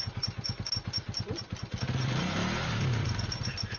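Small motorcycle engine running with an even, rapid putt-putt, briefly louder with its pitch swinging up and down around two to three seconds in.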